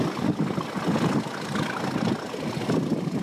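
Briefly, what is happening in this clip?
Class 37 diesel locomotive's English Electric V12 engine working hard under power, heard from the carriage behind it over the running noise of the moving train.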